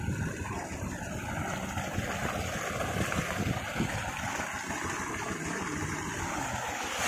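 Water gushing at full flow from a pump's discharge hose and splashing into a flooded field channel, a steady rushing noise with a rumble underneath.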